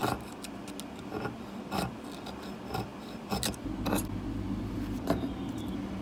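Short, irregular scraping and cutting strokes, about seven of them, as a utility knife blade trims blue masking tape against the edge of a cast-iron part. A low hum comes in about three and a half seconds in.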